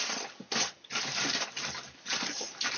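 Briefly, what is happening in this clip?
Cardboard carton and plastic wrap rustling and scraping as a monitor stand is worked out of its box.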